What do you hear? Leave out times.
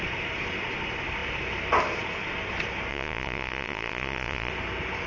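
Steady street traffic noise, vehicle engines idling and running.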